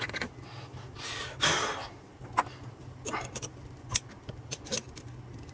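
Scattered light clicks and taps of hand tools and metal parts being handled, with a short scraping rasp about one and a half seconds in.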